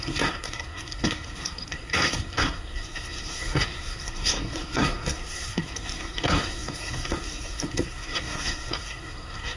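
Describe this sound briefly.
A cardboard shipping box being opened and unpacked: scattered knocks and scrapes of cardboard flaps and contents.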